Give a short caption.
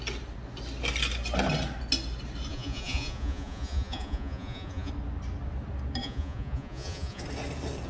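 Metal chopsticks clinking and scraping against a metal bowl while stirring and lifting noodles, with scattered sharp clicks over a steady low hum.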